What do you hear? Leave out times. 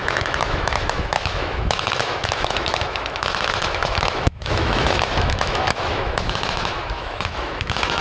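Distant gunfire of blank rounds from rifles and machine guns in a mock battle: a rapid, continuous crackle of many overlapping shots.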